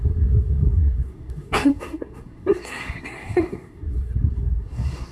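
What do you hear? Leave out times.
Domestic cat purring, a close, pulsing low rumble, while being scratched under the chin.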